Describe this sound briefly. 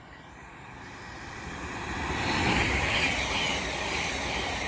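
Thameslink Class 700 electric multiple unit passing along the platform line.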